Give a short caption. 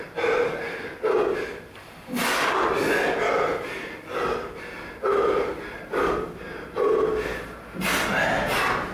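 Heavy breathing from physical strain.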